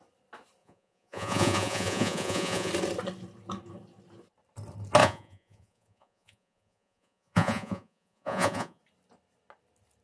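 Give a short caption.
Kitchen utensils knocking and clinking against a steel pot and a ceramic serving bowl in short separate bursts, a few of the clinks ringing briefly.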